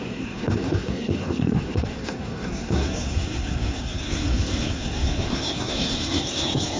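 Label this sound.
RC crawler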